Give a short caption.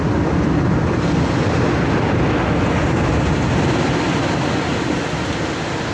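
Surf breaking and washing on a shingle beach, swelling and fading, with wind buffeting the microphone.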